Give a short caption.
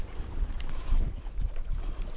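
Wind buffeting an outdoor camera microphone, a loud steady rumble, over choppy water around a wading angler, with a few faint small splashes or knocks.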